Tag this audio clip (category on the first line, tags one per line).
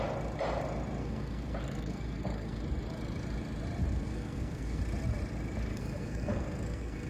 Sound effects > Other mechanisms, engines, machines
Construction
equipment
hardware
live-wire
saw
trucks
working